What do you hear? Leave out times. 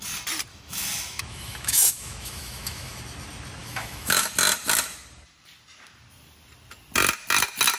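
Metal clanks and knocks in short clusters as a Toyota 7.5-inch clamshell front differential is taken apart.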